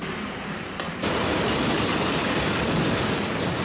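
Steady rush of street traffic, passing vehicles' engines and tyres, cutting in abruptly about a second in.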